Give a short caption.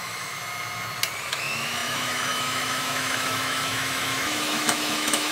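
Electric hand mixer running at high speed, its beaters whipping warmed whole eggs and sugar into a thick foam in a glass bowl.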